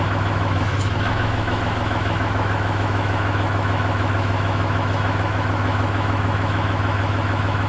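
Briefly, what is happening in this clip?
Kubota L3560 tractor's diesel engine idling steadily while the new top-and-tilt hydraulic cylinders are worked to purge air from the lines. A few faint clicks come now and then, and the engine note shifts slightly a few times.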